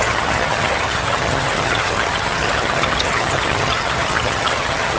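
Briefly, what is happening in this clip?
Shallow creek water flowing and splashing over a rocky riffle: a steady rushing burble.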